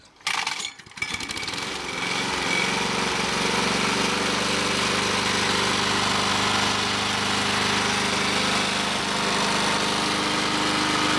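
Briggs & Stratton 5 hp four-stroke engine on a Masport rotary mower starting, catching at the first go about half a second in. It then runs steadily and smoothly.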